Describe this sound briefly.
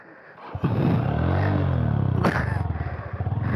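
Motorcycle engine running at low revs in first gear, pulling slowly up a steep, rough slope, with repeated knocks and scrapes.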